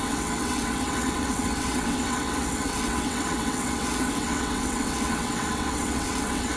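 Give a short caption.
Film projector running: a steady motor whir with a constant hum, unchanging throughout.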